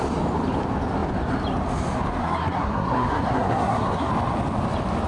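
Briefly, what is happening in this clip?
Road traffic.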